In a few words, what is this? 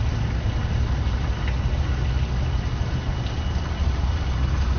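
stream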